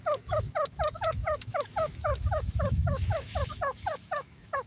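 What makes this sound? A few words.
francolin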